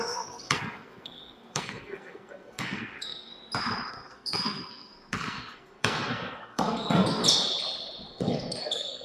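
Basketball dribbled on a hardwood gym floor, about one bounce a second, each bounce echoing through the large gym, with short high squeaks of sneakers on the court in between.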